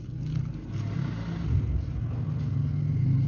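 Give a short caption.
A cloth rubbing and scraping as it is twisted and wiped inside a Nissan X-Trail T31's spark plug tube, with a few small clicks, clearing oil residue from the leaking plug tube seal. Under it runs a steady low rumble.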